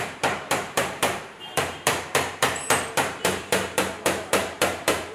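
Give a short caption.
Rapid, evenly spaced taps of a hand tool, most likely a body hammer, on a car's body panel, struck steadily as the panel is worked.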